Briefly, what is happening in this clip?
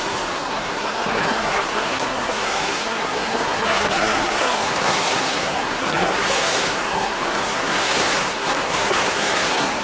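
Wind buffeting the microphone over the rush of waves and water, swelling and easing several times.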